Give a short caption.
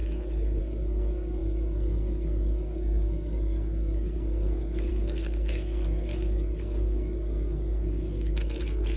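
Cotton yarn and a tapestry needle being drawn through crocheted stitches: soft, scattered scratching and rustling, with a few light metallic clinks from the strap's clasp ring. A steady low hum runs underneath.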